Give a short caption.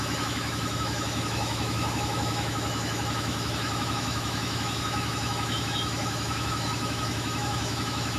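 A motor running steadily with a low, unchanging hum.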